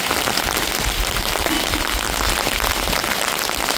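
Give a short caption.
Steady rain falling, a dense even hiss made of countless individual drop hits.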